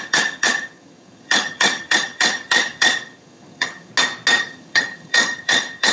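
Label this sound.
hammer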